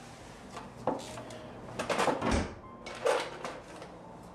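Hand tools and wire being handled at a workbench: a few short clicks and scrapes about a second in, a cluster around two seconds in, and two more past three seconds.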